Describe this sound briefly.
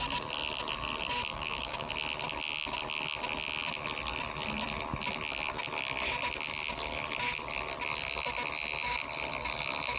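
Testo thermal printer printing a combustion-analysis receipt.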